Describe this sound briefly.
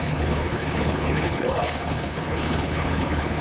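John Deere 4020 tractor's diesel engine running steadily to power a tractor-mounted hydraulic post driver.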